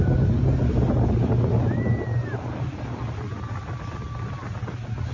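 Motorboat engine running steadily under way, with wind buffeting the microphone and the boat's wake churning. Two brief high tones sound near the middle.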